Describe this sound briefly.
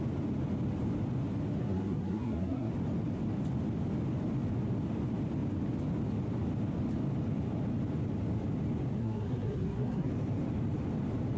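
Airbus A320 passenger cabin in flight: the steady, low-pitched drone of airflow and engines, even in level throughout.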